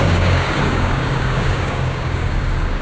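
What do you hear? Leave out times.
Street traffic.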